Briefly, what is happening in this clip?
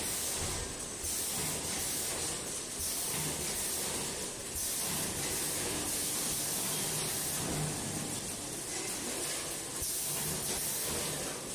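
Automatic multihead weigher and vertical packing machine running.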